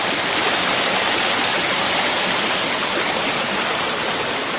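Small rocky mountain stream flowing over and between boulders: a steady rush of running water.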